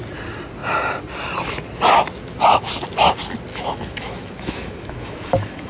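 A person eating with his mouth close to the microphone: chewing and breathing noises through the nose and mouth, with three short, louder ones in quick succession around the middle. A single sharp click comes about five and a half seconds in.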